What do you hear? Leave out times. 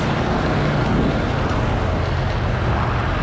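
Steady road traffic noise with a continuous low rumble.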